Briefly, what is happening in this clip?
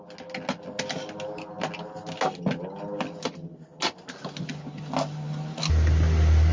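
Clicks and small knocks of a screwdriver and the plastic housing of a cordless nailer being taken apart.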